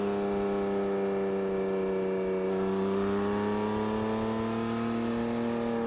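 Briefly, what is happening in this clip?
Honda CBX1000's 1047 cc inline-six engine through a loud modified Marving exhaust, heard from on the bike.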